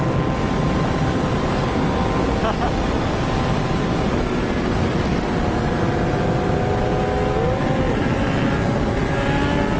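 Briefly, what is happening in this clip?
Large sport motorcycle engine running at speed, its pitch slowly rising and falling as it pulls through the gears.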